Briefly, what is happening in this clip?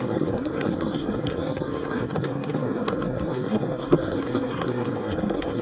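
Wind rushing over the microphone and tyre and road noise from a road bike riding along, with occasional sharp knocks and rattles.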